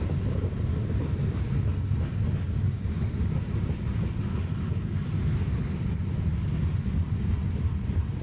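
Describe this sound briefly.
CSX manifest freight train's gondolas and boxcars rolling past close by: a steady, heavy rumble of steel wheels on rail, with a clickety-clack of wheels over rail joints.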